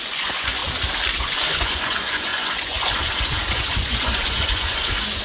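Spring water trickling from the outlet of an old stone naula (spring-well) as a container is filled at it, faint and steady.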